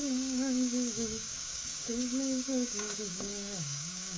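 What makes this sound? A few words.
frying food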